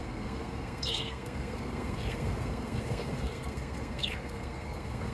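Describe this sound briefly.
Flock of budgerigars giving short, scattered chirps, with wing flaps as birds fly down to the flock, over a steady low rumble.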